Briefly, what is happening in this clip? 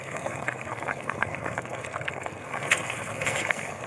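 Pot of rice in spiced water at a rolling boil: a steady bubbling and crackling of the boiling liquid.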